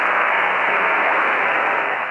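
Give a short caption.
Shortwave amateur radio receiver static.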